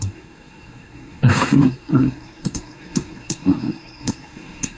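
Computer mouse clicks, short and sharp, coming irregularly about two a second while a screen share is being adjusted, with a soft thump about one and a half seconds in.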